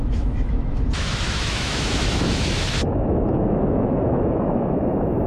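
Low road rumble from inside a van's cab for about a second, then a burst of bright hiss that cuts in and out sharply and lasts about two seconds. After it comes the dull, steady roar of whitewater rapids rushing around a kayak.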